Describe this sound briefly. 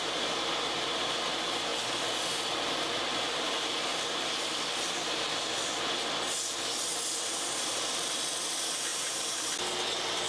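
Central Machinery bench belt sander running, with a steady whine and the rasp of the abrasive belt grinding a wooden knife handle to shape. Its tone and grit change abruptly a few times.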